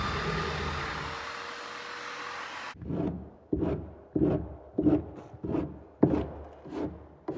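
Electric belt sander running on plywood, stopping abruptly about two and a half seconds in. Then hand sanding of plywood with a sanding block: about eight even rubbing strokes, roughly three every two seconds.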